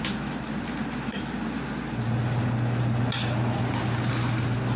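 Tableware clinking: two sharp clinks about two seconds apart, over a steady low hum that comes in about two seconds in.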